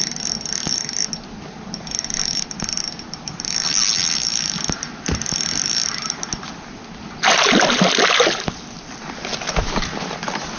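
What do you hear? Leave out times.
Spinning reel being cranked, its gears and bail whirring and ticking as line is wound in, in two stretches.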